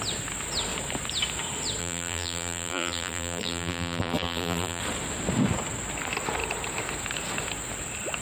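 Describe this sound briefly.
Creekside ambience.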